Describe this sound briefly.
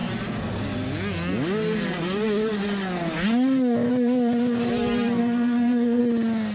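Motocross dirt bike engine, heard from on board, revving up and down with the throttle and gear changes.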